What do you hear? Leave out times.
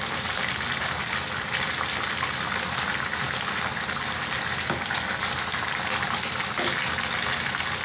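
A pot of shrimp, crab and potatoes cooking on the stove: a steady sizzle, with a few faint clicks now and then.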